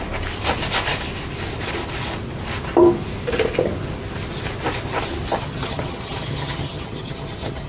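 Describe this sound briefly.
A small carved metal knife pommel being scrubbed and rubbed by hand with an abrasive pad, in quick back-and-forth strokes.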